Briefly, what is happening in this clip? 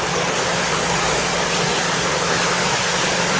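Steady drone of a ferry's engines with a constant low hum, under the even rush of wind and sea passing the ship.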